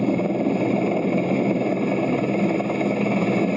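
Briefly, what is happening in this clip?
Steady engine drone.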